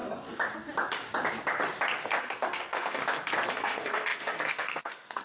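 An audience clapping: dense, rapid claps that build up about half a second in and die away near the end, with voices mixed in.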